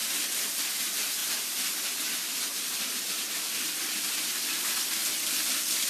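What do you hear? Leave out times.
Small mountain waterfall splashing down over rocks.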